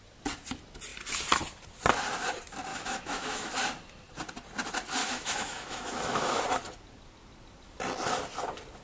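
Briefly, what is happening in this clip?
Rustling and crinkling of paper as a model-kit instruction booklet is handled and its pages are turned, in irregular spells with a few light clicks.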